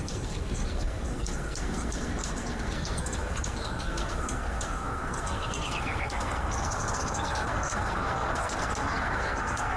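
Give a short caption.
Small songbirds at a seed feeder giving short, high, faint chirps scattered throughout.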